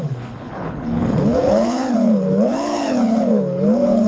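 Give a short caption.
FPV quadcopter's brushless motors whining, the pitch swooping up and down over and over with the throttle.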